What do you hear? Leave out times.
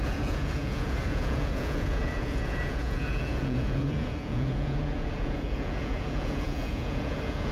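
Freight train of CSX autorack cars rolling past, a steady rumble of wheels on rail with no letup.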